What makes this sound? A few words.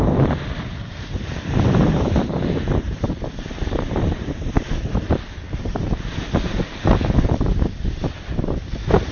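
wind noise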